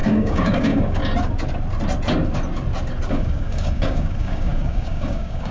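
John Deere 5204 tractor's diesel engine running as it tows a two-wheeled trailer over rough dirt, with the trailer clanking and rattling in many short knocks over the steady engine rumble.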